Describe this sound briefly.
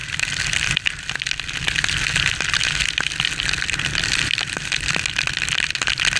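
Heavy rain pattering and crackling densely on a motorcycle-mounted camera and the wet bike, with a steady low rumble from the moving motorcycle underneath.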